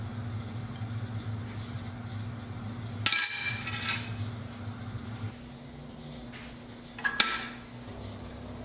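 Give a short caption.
Small 13-gauge steel pieces and a steel combination square being set down and shifted on a work surface: about ten sharp metallic clinks at uneven intervals.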